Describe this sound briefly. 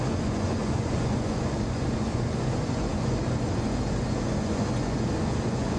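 Steady flight-deck noise of a Boeing 737 on short final approach: an even rush of air with a low hum underneath, without a break.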